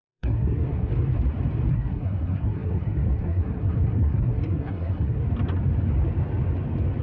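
Car cabin noise while driving at speed: a steady low rumble of tyres, wind and engine, with a few faint ticks.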